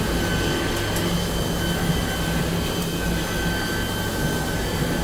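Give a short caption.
Steady machine drone: a low electrical hum with a thin high-pitched whine over it, running unchanged throughout.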